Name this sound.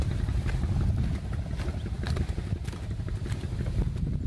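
engine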